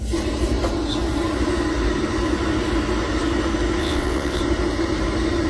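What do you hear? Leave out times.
Symphonic CRT TV/VCR combo switching on: a brief crackle.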